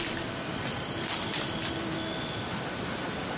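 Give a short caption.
Rainforest insect chorus: a steady, high-pitched cricket-like trill, with faint short calls recurring now and then.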